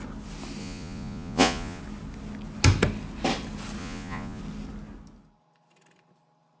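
A few sharp clicks and taps of a smartphone's metal-plated middle frame being laid over the circuit board and pressed into place, over a steady low hum. The background drops to near silence about five seconds in, leaving only faint ticks.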